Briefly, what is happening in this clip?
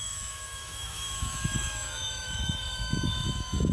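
Durafly Tundra electric RC model plane's motor and propeller whining as it flies past.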